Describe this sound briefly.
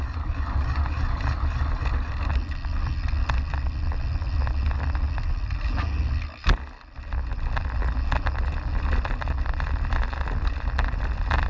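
YT Industries Capra AL enduro mountain bike ridden fast downhill: heavy wind buffeting on the bike-mounted action camera's microphone over tyre rumble and the rattle and clatter of the bike on rough ground.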